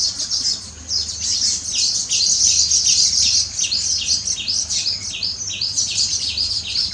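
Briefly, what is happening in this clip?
Small birds chirping and twittering rapidly and continuously in high, dense runs of notes.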